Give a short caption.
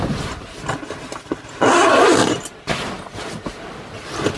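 Close handling and rustling noise: fabric of a sleeping bag and bedding being shifted right by the microphone.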